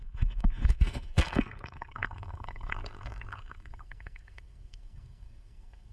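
Splashing and loud knocks as a camera goes into lake water, then muffled underwater gurgling and bubbling that fades to a low hush.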